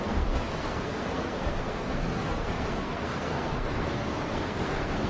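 Ocean surf breaking and washing on the shore in a steady rush, with wind buffeting the microphone in brief low gusts.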